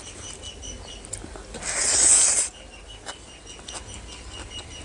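Fingers mixing rice and curry on a metal plate, making scattered light clicks, under a rapid high chirping that repeats throughout. A short, loud rush of noise comes about two seconds in.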